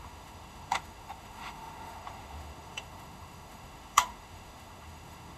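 Small plastic clicks and taps as a gauge needle is pressed onto the shaft of a GM instrument cluster's stepper motor. The loudest, sharpest click comes a little over three and a half seconds in.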